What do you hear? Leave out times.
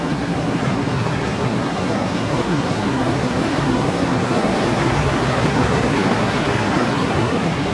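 Sea surf.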